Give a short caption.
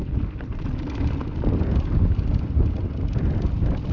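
Wind buffeting the microphone over the rumble of a mountain bike's tyres on a dirt trail during a fast descent. Frequent short knocks and rattles come from the bike bouncing over bumps.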